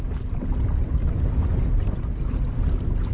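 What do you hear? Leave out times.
Strong wind buffeting the microphone, with water splashing and slapping against a moving kayak's hull in choppy water.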